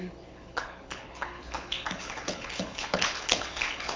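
Scattered hand clapping from a small congregation, irregular claps several a second. A held sung note ends right at the start.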